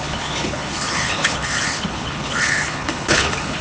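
Crows cawing several times, with two sharp clicks near the end, the second of them the loudest sound.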